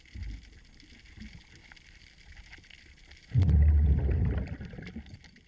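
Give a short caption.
A diver's breathing regulator heard underwater.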